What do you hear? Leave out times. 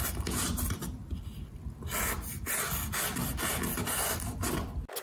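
Rough Ryder pocket knife with a 440 steel blade slicing a strip of corrugated cardboard into fringes.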